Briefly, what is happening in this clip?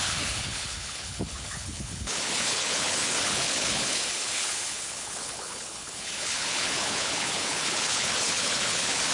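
Small waves washing up a sandy beach.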